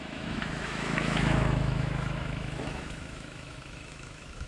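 A motor engine passing by, its hum swelling to a peak about one and a half seconds in and then fading away.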